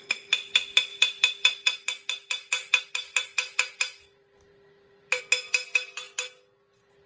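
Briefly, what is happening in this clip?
Freshly cast brass casting tree being shaken and knocked free of foundry sand.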